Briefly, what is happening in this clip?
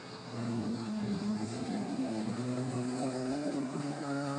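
Opel Manta rally car's engine revving hard under load.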